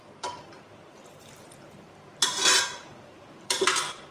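A metal ladle clinks and scrapes against an aluminium cooking pot a few times, with the loudest clinks near the end, over a faint sizzle of the simmering mince and bitter gourd.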